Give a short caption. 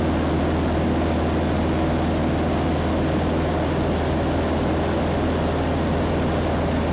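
Luscombe light aircraft's piston engine and propeller droning steadily in cruise, heard from inside the cabin, with a deep, even hum.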